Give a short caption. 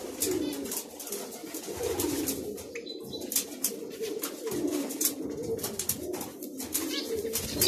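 Pigeons cooing continuously, several calls overlapping in a low wavering drone, with small finch chirps and light clicks over the top.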